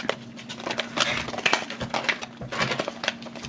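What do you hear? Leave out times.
Small cardboard toy box being handled and torn open by hand, a run of crinkling, crackling and tearing of its packaging.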